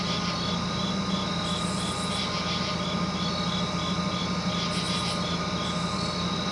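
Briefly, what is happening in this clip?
Night insects chirping in a regular, repeating pattern over a steady low hum.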